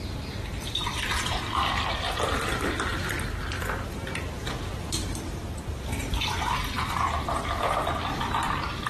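Hot milky tea poured from a steel saucepan through a strainer into steel tumblers: a faint trickle and splash of liquid in two stretches, with a few light clicks of metal.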